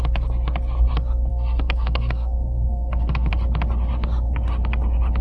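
Stylus tip clicking and tapping on a tablet screen during handwriting: a quick, irregular patter of light clicks with a short pause about two and a half seconds in, over a steady low hum.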